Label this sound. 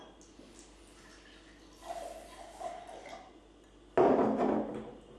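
knocks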